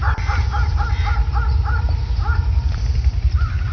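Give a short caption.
Crows cawing repeatedly over a steady low rumble.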